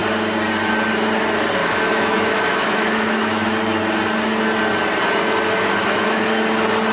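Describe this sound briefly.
An electric motor running steadily.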